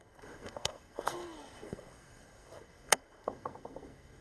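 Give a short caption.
Baitcasting reel being cast and worked.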